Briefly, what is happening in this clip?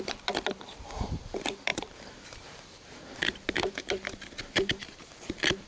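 Wood chisel pushed by hand into a mortise in a timber fence post, scraping and levering out loose chips and shavings from the bottom: irregular runs of quick scratchy clicks and taps, with short pauses between.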